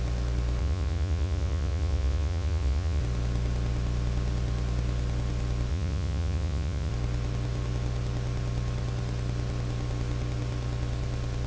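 Steady electrical mains hum with an even layer of hiss, unchanging throughout, with no crowd, whistle or game sound heard above it.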